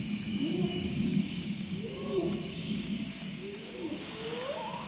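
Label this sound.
animal calls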